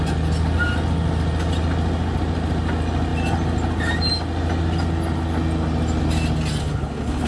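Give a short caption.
Caterpillar D6R XL bulldozer's diesel engine running steadily as the machine pushes earth and brush with its blade, with clanking from its steel tracks.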